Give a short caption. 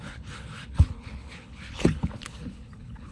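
Soapy water sloshing in a plastic tub and wet fur being rubbed during a dog's bath, with small splashes and a few knocks against the tub.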